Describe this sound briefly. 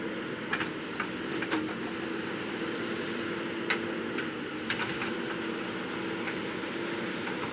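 JCB 3DX backhoe loader's diesel engine running steadily under load while the backhoe arm digs, a constant drone with a steady low hum. Scattered sharp knocks and cracks from the bucket working through soil, stones and wood sound several times over it.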